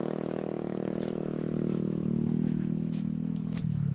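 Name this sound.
engine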